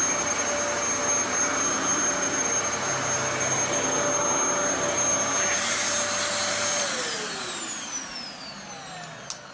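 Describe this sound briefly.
Refurbished Dyson DC14 Animal upright vacuum cleaner running steadily with a high motor whine.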